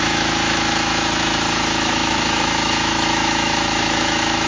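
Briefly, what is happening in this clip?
A 5 kVA ultra-compact diesel generator set running at a steady engine speed.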